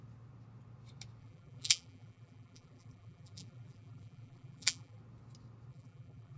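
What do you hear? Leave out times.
About ten sharp metallic clicks at irregular intervals, some in quick pairs, from a Hogue Deka folding knife's crossbar lock and blade as the knife is worked open and shut in the hand.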